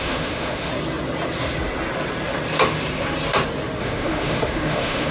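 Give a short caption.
Red spatula stirring spaghetti sauce in a pot, a low steady scraping and simmer.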